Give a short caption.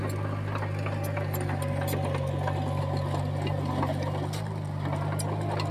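Heavy earthmoving machine's diesel engine running steadily under load, with many short metallic clicks and clanks over the hum.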